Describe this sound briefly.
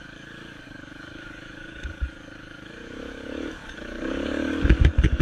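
Beta 350 four-stroke enduro motorcycle ridden on a rough dirt trail, the engine revving up and falling back again and again as the rider works the throttle.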